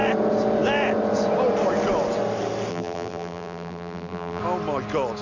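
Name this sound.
hovercraft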